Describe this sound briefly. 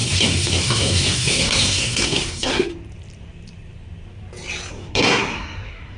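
Banana-flower curry frying in an aluminium kadai, a spatula stirring and scraping through it over a steady sizzle.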